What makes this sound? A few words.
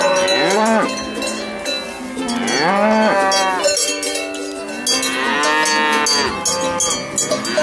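cow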